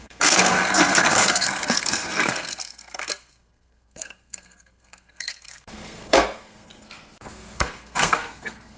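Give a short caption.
A drinking glass clinks as it is lifted off a cupboard shelf.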